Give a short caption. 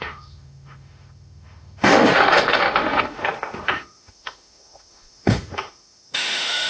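Steel parts clanking and knocking as a rusty frame is taken apart with hand tools, with two steady runs of an electric angle grinder.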